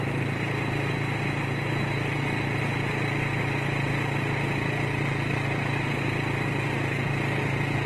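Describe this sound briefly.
Motorcycle engine running steadily while riding along a road.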